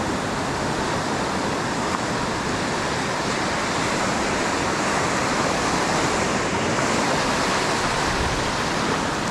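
Ocean surf washing in over a sandy shore: a steady rush of breaking waves and foam, swelling a little midway.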